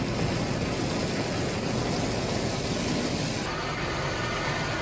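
Automatic car wash heard from inside the car: water jets spraying and drumming on the windshield and body while the rotating wash brushes scrub across the glass, a loud steady rush of water with a slight change in its sound a little past halfway.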